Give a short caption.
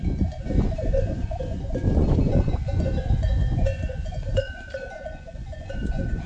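Bells on a moving flock of sheep and goats clanking and jingling continuously, several bells of different pitches ringing together, over a low gusty rumble.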